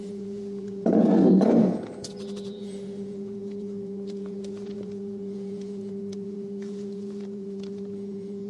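Locking pliers working a tight pin on the Eckold Handformer's linkage: a loud burst of metal scraping and knocking about a second in, under a second long, followed by a few light clicks of small metal parts being handled. A steady two-tone hum runs underneath throughout.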